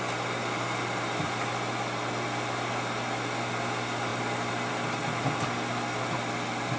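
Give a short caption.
Microwave oven running through a cooking cycle: a steady low hum with the even whoosh of its fan.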